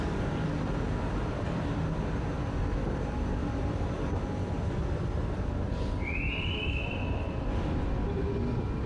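Steady rumbling hum of an underground metro station, with a train standing at the platform. About five and a half seconds in, a short high tone rises and then holds for about a second and a half.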